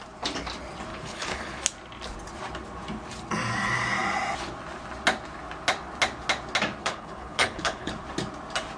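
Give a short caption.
A stuck Moen Posi-Temp shower valve cartridge being twisted and worked back and forth in its valve body: scraping and knocking.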